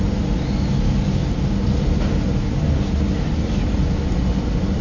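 Motor vehicle running steadily: a constant low rumble of engine and road noise.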